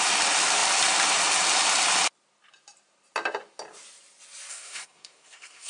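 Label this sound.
frying pan, scissors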